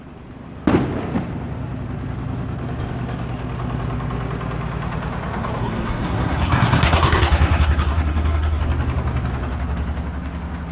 Fireworks sound, On the streets of a small village
Zoom H6 MS
Changhua County, Taiwan